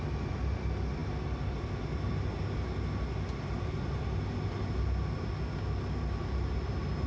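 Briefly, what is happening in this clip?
Steady flight-deck noise of an ATR 72-600 turboprop airliner on final approach: the twin turboprop engines and propellers running as a loud low rumble with several steady whining tones above it.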